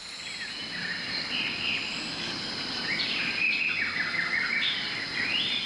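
Tropical forest ambience: a steady high-pitched insect drone with birds chirping and warbling over it through most of the stretch.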